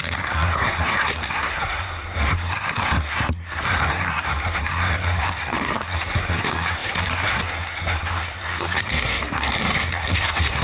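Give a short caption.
Rushing, splashing water as a kayak surfs waves, heard close on a deck-mounted camera that is sprayed and swamped, with a heavy low rumble of water and wind buffeting the microphone.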